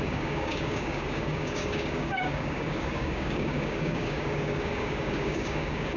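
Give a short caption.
Passenger train running, heard from inside the carriage: a steady rumble of wheels on rail.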